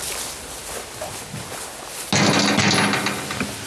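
Two hollow knocks on an aluminium diamond-plate tank, about half a second apart, the first ringing on briefly, after a couple of seconds of quiet.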